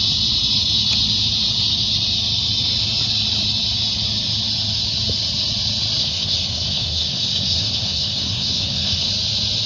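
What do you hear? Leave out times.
Steady high-pitched drone of an evening insect chorus, with a few faint pops from a small wood campfire.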